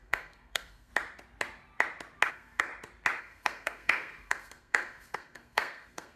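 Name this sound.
clapping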